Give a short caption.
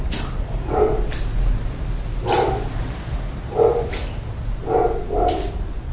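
Wind rumbling on the phone microphone.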